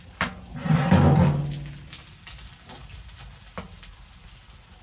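Metal knocks from a pan being handled at a wood stove's oven: a sharp knock, then a louder clank about a second in with a short tone that dies away, followed by a few faint clicks.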